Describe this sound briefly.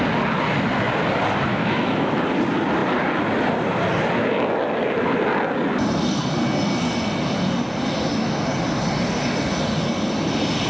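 F/A-18 Hornet jet engines running: a steady rushing jet noise.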